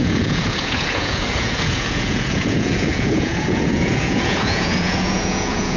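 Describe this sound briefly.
Road traffic passing.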